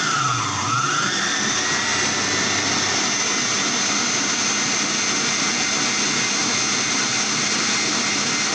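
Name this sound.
stand mixer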